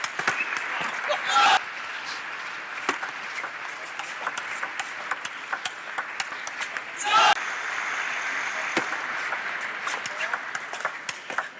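Table tennis ball clicking off the paddles and table through rallies, over a steady crowd murmur. Short loud shouts ring out about one and a half seconds in and again about seven and a half seconds in.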